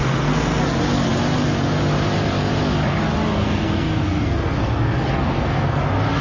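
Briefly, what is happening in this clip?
A field of dirt late model race cars running laps on a dirt oval, their V8 engines loud and continuous, revving up and down in pitch as the cars go around.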